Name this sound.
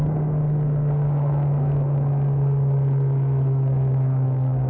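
car engine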